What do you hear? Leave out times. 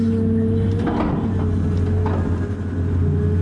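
Cat 330 excavator running under load, heard from inside the cab: a steady low engine hum with a constant whine above it. A few sharp clunks sound as the bucket works the backfill dirt.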